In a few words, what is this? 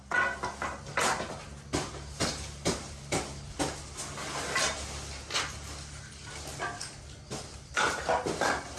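object handling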